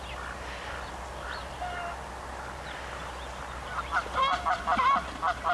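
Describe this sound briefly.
Canada geese honking in flight.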